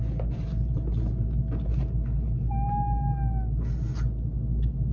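Cardboard box flaps and crumpled kraft-paper packing rustling in short crackles as a plant shipping box is opened, with one high, nearly level call lasting about a second midway.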